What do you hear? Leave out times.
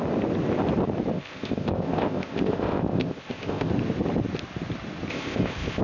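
Wind buffeting the microphone in irregular gusts, a rough low rumble that rises and falls with short lulls.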